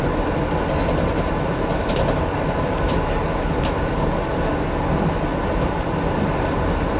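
Electric passenger train running along the track, heard from the driver's cab: a steady rumble with quick clusters of light clicks and ticks.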